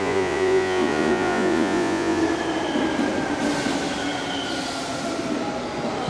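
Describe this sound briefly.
Seibu 30000-series electric train pulling in and slowing: the whine of its inverter-driven traction motors falls steadily in pitch as it brakes, over the rumble of wheels on rail.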